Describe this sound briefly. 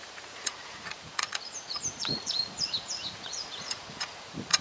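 Ratchet wrench clicking in short bursts and single clicks as the lug nuts on a Jeep Cherokee's wheel are worked, with a bird trilling now and then over outdoor hiss.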